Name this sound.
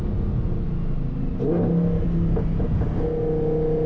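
car engine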